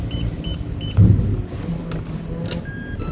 Sound effects > Other mechanisms, engines, machines
MECHLock-Samsung Galaxy Smartphone Automatic Nicholas Judy TDC
An automatic lock.
automatic-lock, beep, lock, Phone-recording, unlock